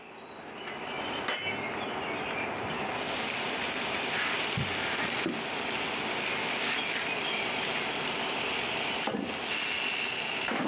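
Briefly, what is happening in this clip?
Ribeye steak sizzling on the hot grate of a Weber charcoal kettle grill, with scattered clanks of the lid, a metal spatula and a grill press set on the meat.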